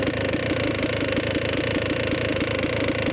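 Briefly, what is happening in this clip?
Dirt bike engine idling steadily.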